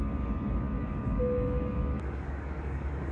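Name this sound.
airliner cabin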